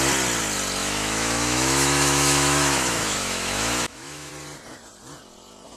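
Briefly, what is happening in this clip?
Small gas engine of a Troy-Bilt trimmer power head driving a hedge trimmer attachment, revving up and down as it cuts cattail and reed stalks.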